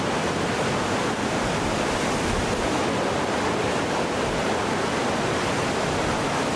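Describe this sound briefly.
Hurricane storm surf and wind: a steady, even rush of breaking waves.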